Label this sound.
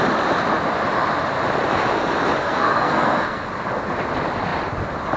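waves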